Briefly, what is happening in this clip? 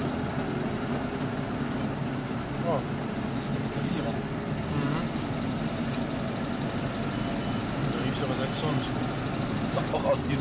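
Citroën 2CV's air-cooled flat-twin engine running steadily on the drive.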